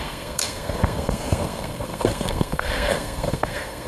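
A single sharp knock of a boat's cockpit hatch lid being shut at the start, followed by a few faint taps and soft knocks as a seat cushion is set back down and feet shift on the deck.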